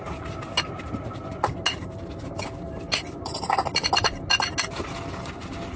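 A metal spoon scraping and clinking against a ceramic bowl as a soft cottage-cheese filling is scooped out. The sharp taps are scattered, with a quick run of them about three and a half seconds in.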